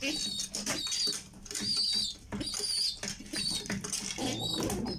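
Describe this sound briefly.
Domestic pigeons feeding at a wooden trough of grain: quick pecking taps on seed and wood, wings flapping now and then, with short high chirps throughout.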